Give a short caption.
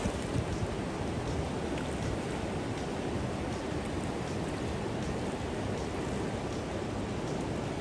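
Keshena Falls' whitewater rapids rushing steadily at high water, a constant roar of falling water.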